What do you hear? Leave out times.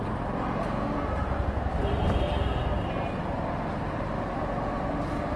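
Busy city road traffic heard from a moving motorbike: vehicle engines running with tyre and road noise, and short horn toots now and then.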